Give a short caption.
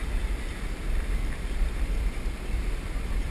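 Wind buffeting a head-mounted camera's microphone while cycling over cobblestones, a steady fluttering low rumble.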